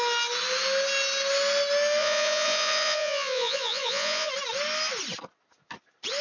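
Dremel rotary tool spinning a small abrasive cutoff disc with a steady high whine. From about halfway the pitch repeatedly sags and recovers as the disc bites into a metal drill bit to cut it off. The sound cuts out briefly about two-thirds through, then the whine resumes with the same dips.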